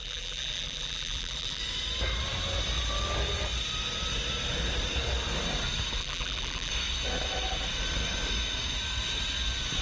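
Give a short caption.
Zip-line trolley pulleys rolling fast along the steel cable.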